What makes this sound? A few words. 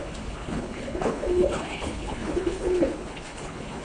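pigeon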